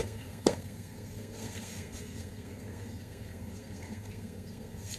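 Two sharp clicks about half a second apart, then a low steady hum with a few faint ticks.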